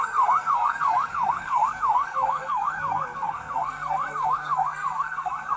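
Police vehicle siren on a fast yelp, its pitch swooping up and down about three times a second.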